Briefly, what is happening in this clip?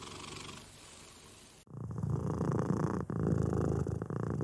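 Domestic cats purring close up, in three clips joined by abrupt cuts. First comes a soft purr that swells with each breath.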